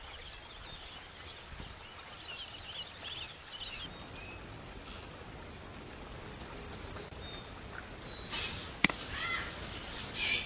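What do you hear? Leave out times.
Background nature soundscape of songbirds over a steady rush like flowing water.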